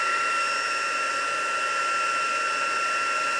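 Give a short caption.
Handheld craft heat tool running, a steady whine over rushing air as it dries the freshly painted card.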